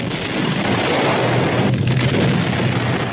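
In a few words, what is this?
rumble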